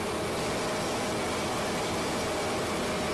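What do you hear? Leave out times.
Steady in-flight aircraft noise heard from aboard: engine drone and rushing air, unchanging throughout, with a faint steady hum running through it.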